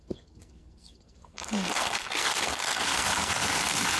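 A small tap, then from about one and a half seconds in, loud continuous crinkling of plastic packaging as a bag of plastic-wrapped artificial succulents is handled and opened.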